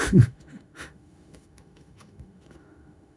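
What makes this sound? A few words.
card pack wrapper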